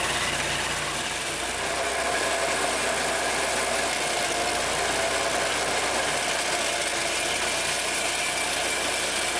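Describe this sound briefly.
Vermeer stump grinder running steadily.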